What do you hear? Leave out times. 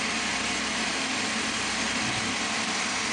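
Water-cooled marble cutting saw running steadily, its blade cutting through a marble slab being fed along the machine bed, a continuous loud hiss of blade on stone and splashing coolant.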